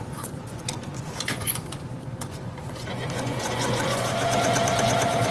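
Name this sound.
sewing machine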